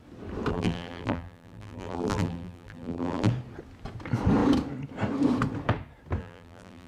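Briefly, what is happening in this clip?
Drawers of a hotel chest of drawers being slid open and pushed shut one after another, each slide ending in a knock.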